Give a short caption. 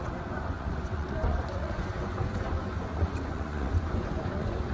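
Wind rumbling on the microphone, a steady low rumble, with faint voices in the background.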